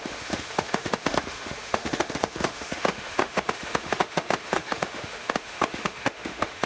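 Fireworks display: a rapid, irregular barrage of sharp bangs and crackles from aerial shells, several every second without a pause.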